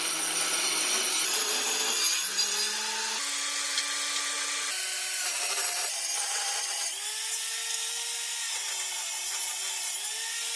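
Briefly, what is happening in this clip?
Table saw running and ripping cherry boards into strips. Its motor hum holds a steady pitch.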